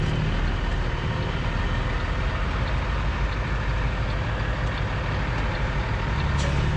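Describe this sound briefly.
Cummins ISX diesel engine of a 2008 Kenworth W900L, heard from inside the cab while the truck pulls a light load.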